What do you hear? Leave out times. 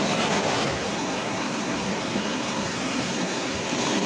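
Steady rushing of a waterfall, an even hiss of falling water.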